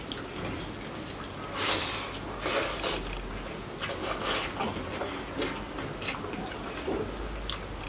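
Close-miked hand-eating of egg biryani: wet chewing and lip smacks, with fingers squishing rice and curry on steel plates, in irregular small clicks and squelches. A louder low burst comes near the end.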